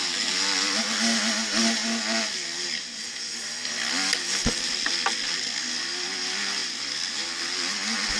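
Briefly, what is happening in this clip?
Motocross bike engine revving up and down as it is ridden hard, heard from a camera mounted on the bike, under a steady hiss.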